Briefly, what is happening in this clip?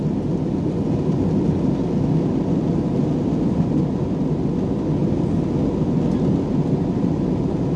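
Steady jet airliner cabin noise in cruise flight: an even, unbroken rush of engines and airflow, with a faint steady hum above it.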